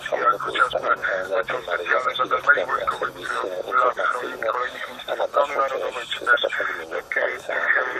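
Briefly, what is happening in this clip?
Continuous talk with a narrow, radio-like sound. The voice is cut off above the mid treble.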